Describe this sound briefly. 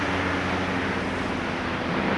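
Sport bike engine running at a steady note under way, heard from on the bike.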